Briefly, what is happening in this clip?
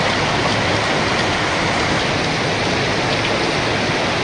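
Steady rain falling on wet ground, an even hiss with a few sharper drop ticks now and then.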